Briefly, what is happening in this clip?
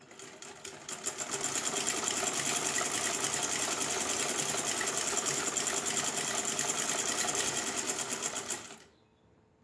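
Sewing machine stitching a straight line of long gathering stitches through cotton fabric, in three runs.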